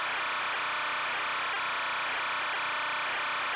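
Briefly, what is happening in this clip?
Steady, even hiss with no distinct events: the background noise of the ROV's video recording.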